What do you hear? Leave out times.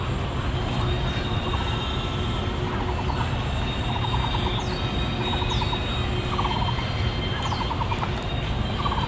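Steady low rumble of city traffic.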